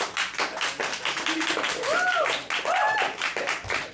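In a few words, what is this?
applause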